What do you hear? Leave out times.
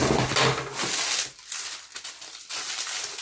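A fabric carrying bag being pulled out of a cardboard box and put down on a table: rustling and crinkling.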